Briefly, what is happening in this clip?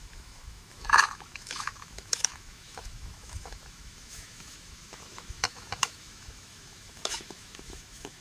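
A few sharp knocks and clatters as chopped vegetables are tipped into a ceramic bowl.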